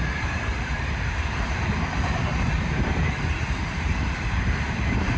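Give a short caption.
Freight train cars rolling past: a steady rumble of steel wheels on the rail with a higher hiss of wheel noise, and a couple of sharp clicks.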